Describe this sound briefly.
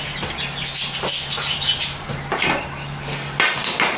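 Broom bristles swishing and scraping on the floor in short, irregular strokes as a Rhodesian ridgeback puppy tussles with the broom.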